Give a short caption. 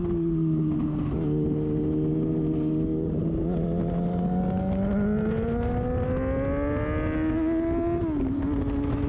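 Sport motorcycle engine on a track lap, heard from a camera on the bike.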